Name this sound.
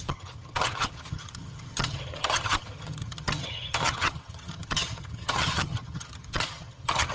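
toy blaster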